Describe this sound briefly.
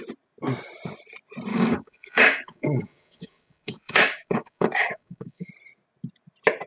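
Kitchen knife splitting a large raw carrot lengthwise: scraping cuts and small knocks on the counter.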